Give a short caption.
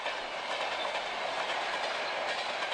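Rajdhani Express LHB passenger coaches rolling past, their wheels clattering over the rail joints in a steady rush of noise.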